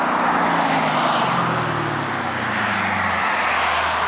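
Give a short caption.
Nitrous-equipped Lexus IS F's 5.0-litre V8 accelerating hard.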